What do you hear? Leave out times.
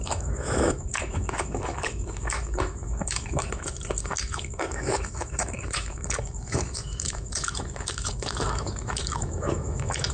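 Close-miked chewing of roast butterflied chicken.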